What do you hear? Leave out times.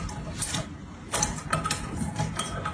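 Small plastic toy bicycle clicking and rattling as a parakeet pedals and rolls it across a wooden tabletop, with many irregular sharp clicks.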